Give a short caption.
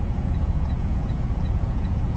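Truck engine idling, a steady low rumble heard from inside the cab.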